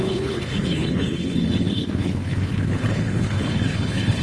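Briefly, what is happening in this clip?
A convoy of motor vehicles driving past, engines running and revving up.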